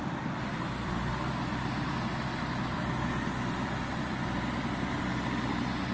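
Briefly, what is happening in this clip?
JCB backhoe loader's diesel engine running under load as the front bucket pushes and levels soil.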